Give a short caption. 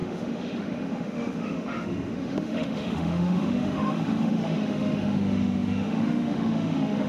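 City bus heard from inside the cabin: engine and road noise.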